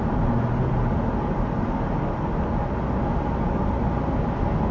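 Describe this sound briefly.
Road noise inside the cabin of a 2014 Dodge Durango cruising steadily at about 45 mph: an even, low, steady hum of tyres and wind.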